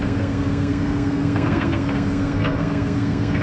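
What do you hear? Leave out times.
Diesel engine of a hydraulic log loader running at raised revs under hydraulic load as the boom and grapple swing a log, with occasional clunks.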